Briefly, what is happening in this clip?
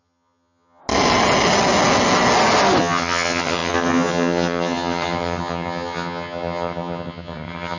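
F-16 fighter jets flying past on low passes.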